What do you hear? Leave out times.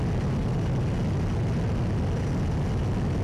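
Turbofan jet engine running steadily in a wind tunnel, a constant low roar with a faint high whine over it.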